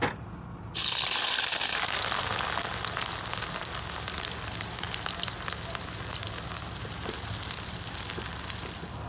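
Sliced onion frying in hot oil in a wok: a loud sizzle starts suddenly about half a second in and slowly dies down, with many small pops, settling quieter near the end.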